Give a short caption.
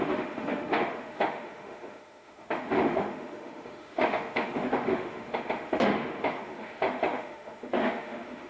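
Fireworks going off outside and heard from inside a house: a continuous, irregular barrage of bangs and crackling reports, each with a short rumbling tail.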